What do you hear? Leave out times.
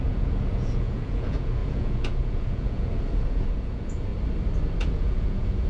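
Scania K360iB bus's diesel engine running, a steady low rumble.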